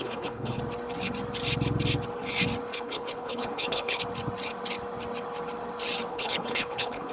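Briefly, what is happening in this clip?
Black felt-tip marker drawing on a canvas panel: faint scratching in many short strokes as it traces outlines.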